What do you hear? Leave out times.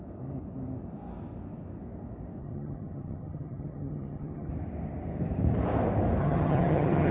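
City bus engine running amid street traffic at a bus terminal, a steady low rumble.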